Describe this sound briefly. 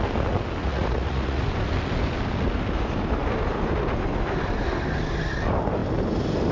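A 12 hp go-kart engine heard from on board, running hard, its note rising and falling as the kart accelerates and lifts through the corners, with a constant rush of noise over the camera.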